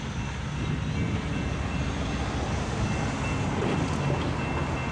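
Diesel locomotive engine running steadily out of sight, a low even rumble. A single sharp knock comes about four seconds in.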